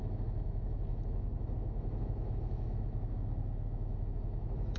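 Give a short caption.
Fishing boat's engine running steadily: a loud, even low drone.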